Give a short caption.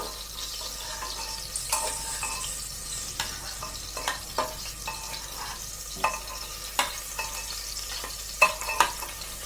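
Onions frying in hot oil in a metal pot, a steady sizzle, while a spoon stirs them, scraping and knocking on the metal with frequent short ringing clinks. The onions are being cooked until they turn red-brown.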